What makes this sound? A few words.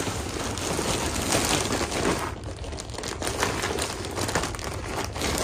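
plastic bag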